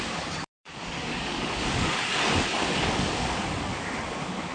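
Wind buffeting the microphone over rushing water, steady apart from a momentary cut to silence about half a second in.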